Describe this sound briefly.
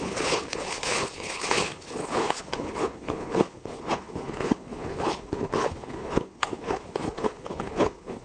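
Close-up crunching of soft freezer frost ice being bitten and chewed.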